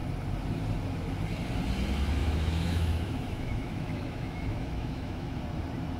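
Diesel air heater starting up on a drained battery reading about 8.6 volts: a steady low hum from its fan, swelling about one and a half seconds in and easing off a second later.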